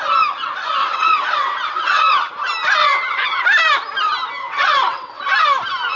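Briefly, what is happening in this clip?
A large flock of seagulls calling and shrieking, many cries overlapping at once without a break.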